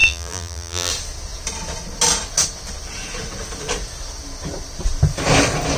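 Packard Bell PC's internal speaker giving one short, high-pitched beep at power-on, the single beep that signals the power-on self-test has passed. A couple of sharp clicks follow about two seconds in, and a brief rustle near the end.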